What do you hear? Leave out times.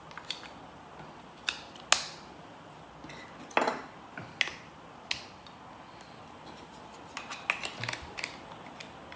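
Hti HT-175 thermal camera's plastic battery holder and AA cells being handled during a battery swap, with scattered sharp plastic clicks and knocks.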